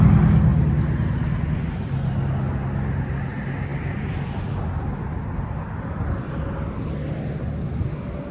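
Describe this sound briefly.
Street traffic at a town intersection.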